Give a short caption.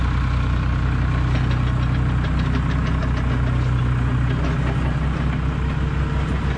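Diesel tractor engines running steadily as two tractors work the dirt.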